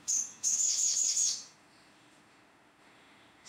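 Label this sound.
sunbird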